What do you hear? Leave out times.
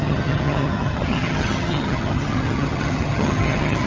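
London Underground S-stock train approaching and running into the platform: a steady low rumble of wheels on rail, with faint thin high tones over it.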